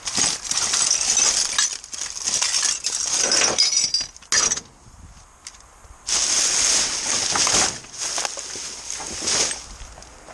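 Plastic rubbish bags rustling and crackling as a bin's contents are rummaged through by hand, with scattered sharp knocks and clinks of items inside. There is a brief lull about four and a half seconds in.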